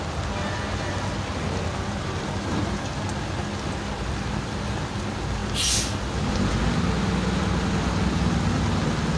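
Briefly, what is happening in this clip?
Heavy rain falling steadily, a constant hiss of rain on the flooded ground.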